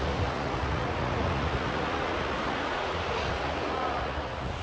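Steady rushing of water pouring down the walls of a 9/11 Memorial reflecting pool, a man-made waterfall, with wind buffeting the microphone underneath.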